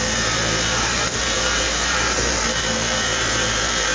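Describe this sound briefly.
Electric bench buffer running, with the steel blade of a railroad-spike froe pressed against its spinning cloth buffing wheel to polish it toward a mirror finish: a steady hiss over the motor's low hum.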